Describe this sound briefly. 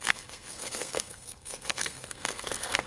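Duct tape, nylon cover and layers of Kevlar fabric from a soft body armor insert being torn and pulled apart by hand: irregular crinkling, rustling and tearing.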